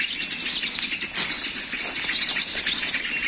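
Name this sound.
bird lure recording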